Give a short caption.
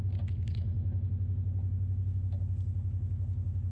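Compact tractor engine running steadily under load while towing a heavy tree stump on a strap across grass.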